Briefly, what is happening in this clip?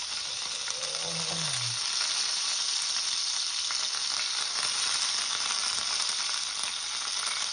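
Chopped garlic and green chillies sizzling in hot oil in a stainless steel frying pan.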